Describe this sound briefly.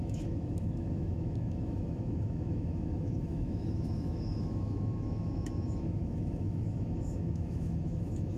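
Steady low roar of a twin-engine jet airliner's engines and rushing air, heard inside the cabin while the plane climbs after takeoff.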